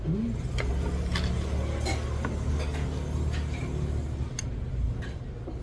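Metal chopsticks and a spoon clicking and tapping against ceramic side-dish plates and a stainless steel rice bowl, as a handful of light, separate clicks, over a low hum that stops near the end.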